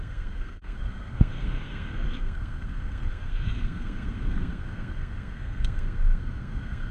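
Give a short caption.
Wind buffeting the microphone on a moving electric bike.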